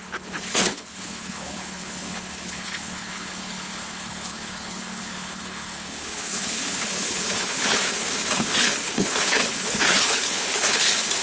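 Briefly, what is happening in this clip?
A small engine-driven water pump runs steadily, feeding a highbanker.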